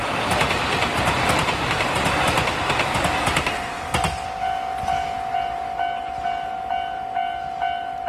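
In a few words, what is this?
crossing bell, train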